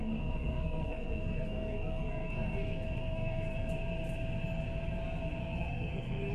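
Delhi Metro train running at speed, heard from inside the coach: a steady rumble of wheels on rail with a constant high whine over it.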